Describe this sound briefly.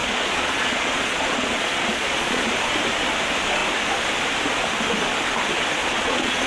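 A small rocky stream running over low cascades, giving a steady rush of flowing water.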